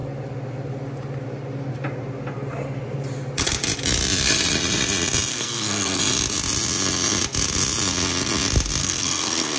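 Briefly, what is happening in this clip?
Arc welding a trailer hitch to a truck frame: two long beads of steady crackling and hissing.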